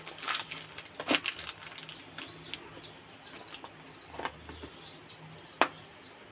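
Small plastic food containers being handled and their snap-on lids pressed shut: light rustling and several sharp plastic clicks, the sharpest about five and a half seconds in.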